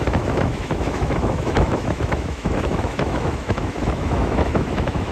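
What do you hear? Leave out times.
Diesel-hauled passenger train running on the rails, heard from inside a carriage open to the breeze: a steady rattle and clatter of wheels on track mixed with wind rushing past the microphone.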